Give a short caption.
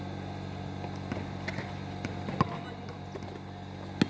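A basketball thumping on an outdoor concrete court several times at uneven intervals during play, over a steady low hum and a few faint voices.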